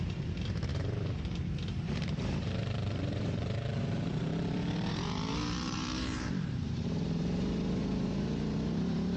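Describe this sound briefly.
Quad bike engine running under the rider.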